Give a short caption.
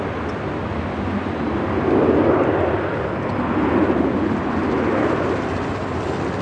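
Airbus A319's twin jet engines running at taxi power as the airliner rolls along the taxiway.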